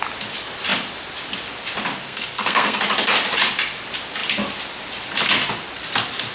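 A puppy scrambling about in a stacked plastic wire basket and climbing out: irregular rattling, knocking and scratching of the plastic, busiest in the middle. Near the end come the light clicks of claws on a wooden floor.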